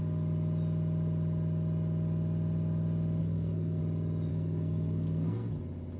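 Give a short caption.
Turbocharged 351 Windsor V8 of a 1995 Ford Mustang heard from inside the cabin while driving.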